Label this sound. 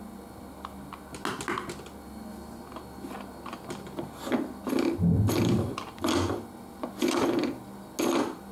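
push light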